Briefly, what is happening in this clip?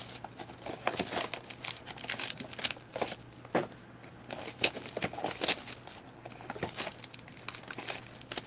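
Trading-card packaging being handled and torn open by hand: irregular crinkling, rustling and tearing of plastic wrap and cardboard from a box of card packs.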